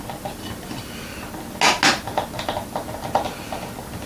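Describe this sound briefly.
Small metallic clicks and taps from a precision screwdriver and tiny screws being worked into an opened Mac mini.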